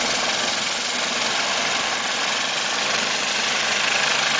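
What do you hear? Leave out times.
Doctor helicopter running on the ground with its main rotor turning ahead of take-off: a steady turbine whine and rotor noise.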